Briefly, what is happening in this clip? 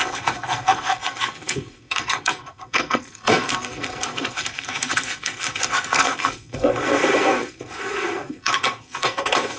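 Screwdriver tip scraping and clicking against the retaining screws of a PC's CPU blower cooler, with light knocks of the metal case being handled: irregular small clicks and scrapes.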